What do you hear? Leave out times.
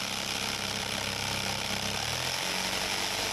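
Makita corded jigsaw with a fine-toothed metal blade running while plunge-cutting into plywood, the tilted blade lowered gradually until it bites through to make a starting hole without a drill.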